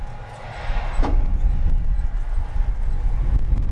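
Wind buffeting the microphone outdoors: a loud, uneven low rumble that picks up just under a second in, with a single short click about a second in.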